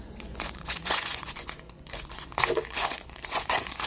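Trading-card pack wrapper crinkling and rustling as cards are handled, in a run of short irregular rustles.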